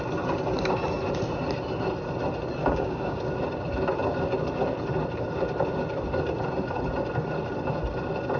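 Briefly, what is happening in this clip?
Washing machine drum turning through a wash, heard from inside the drum: a steady motor hum with water and suds sloshing, and a few sharp knocks against the drum.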